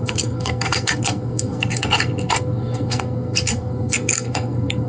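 A 3D-printed plastic mounting plate being handled, giving irregular sharp little clicks and ticks, over a faint steady hum.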